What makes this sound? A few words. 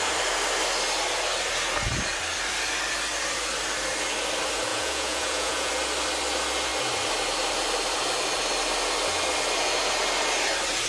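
hair dryer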